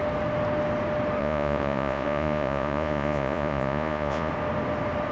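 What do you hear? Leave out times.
Steady machinery hum with several held tones from parked electric trolley buses.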